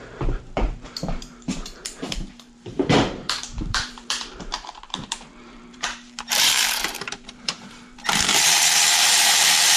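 Tools and sockets clicking and clinking as they are handled. Then a power ratchet runs, in a short burst about six seconds in and then a steady run of about three seconds near the end, backing out 10 mm bolts.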